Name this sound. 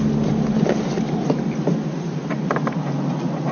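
motor hum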